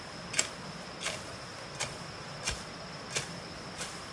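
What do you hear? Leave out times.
Long-handled hoe striking hard ground in sharp, clear strikes.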